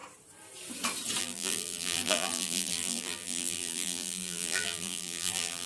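Water running steadily with a rushing hiss. It starts about half a second in, after a short clatter, and eases off near the end.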